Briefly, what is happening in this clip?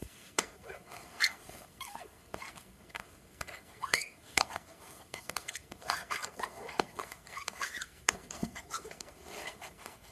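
Fingers and nails scratching and tapping on a plastic cup: a faint, irregular run of short scratches and clicks.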